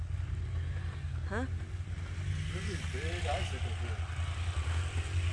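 Steady low rumble of a motorbike engine running, with no clear revving.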